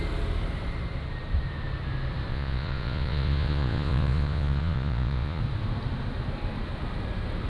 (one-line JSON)
{"title": "Minzu Rd., Pingtung City - Traffic Sound", "date": "2014-10-31 20:11:00", "description": "Traffic Sound\nBinaural recordings\nSony PCM D100+ Soundman OKM II", "latitude": "22.67", "longitude": "120.48", "altitude": "32", "timezone": "Asia/Taipei"}